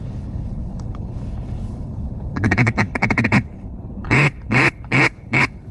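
Mallard duck call blown close by: a fast chattering run of short notes, then five loud quacks about half a second apart.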